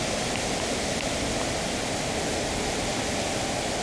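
Waterfall in heavy flow: a steady rush of white water pouring over a broad rock face, with a couple of faint brief ticks about a second in.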